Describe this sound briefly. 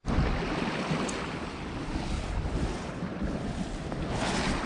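Waves on a large lake washing against the icy shore, mixed with wind rumbling on the microphone, steady throughout.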